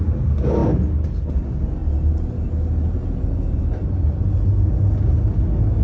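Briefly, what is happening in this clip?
Daewoo FX116 coach's diesel engine and road rumble heard from inside the cabin while the bus is driving, a steady low rumble.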